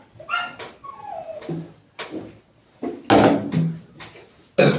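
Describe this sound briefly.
A man burping again and again, short sudden belches with pauses between them.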